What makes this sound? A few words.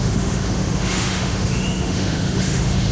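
bird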